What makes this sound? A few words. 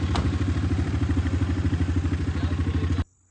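vehicle engine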